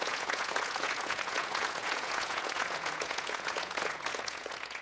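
Studio audience applauding, dying down toward the end and then cut off suddenly.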